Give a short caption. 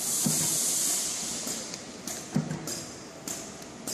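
A Savema pouch feeder and print unit running.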